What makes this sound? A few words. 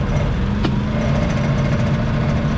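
generator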